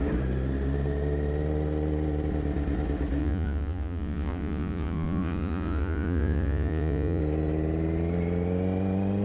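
Kawasaki Z900's inline-four engine through an aftermarket Akrapovič exhaust, heard from the saddle while riding off at low speed. The revs climb, drop back about three and a half seconds in, then climb again through the second half.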